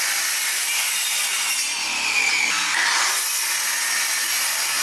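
Electric miter saw running and cutting through a block of wood: a steady high-pitched cutting noise with a blade whine that rises and falls as it bites.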